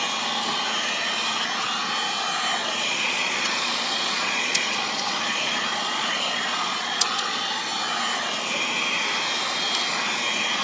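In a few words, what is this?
hair dryer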